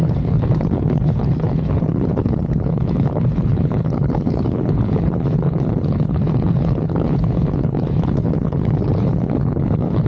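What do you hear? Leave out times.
Motorcycle engine running steadily while riding, mixed with steady wind rush over the microphone.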